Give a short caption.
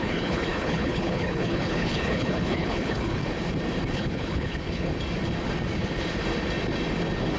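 Loaded coal train's hopper cars rolling steadily past, steel wheels running over the rails with a continuous rolling clatter.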